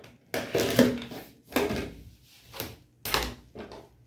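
Rotary cutter rolling along the edge of an acrylic ruler, slicing through fabric on a cutting mat: one scraping stroke about a second long, then a few shorter scrapes and a dull knock as the ruler and cutter are shifted on the mat.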